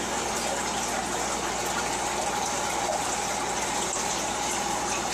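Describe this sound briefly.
Steady rush of running water, with a few faint clicks.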